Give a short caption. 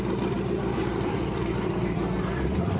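Car engines idling and rolling by, with voices in the background, across several short cuts.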